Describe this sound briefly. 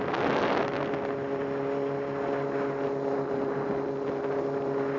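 Motorcycle engine running steadily at cruising speed.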